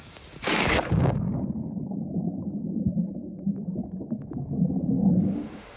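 A person plunging into a swimming pool, a short loud splash about a second in, then muffled underwater gurgling and bubbling that fades near the end.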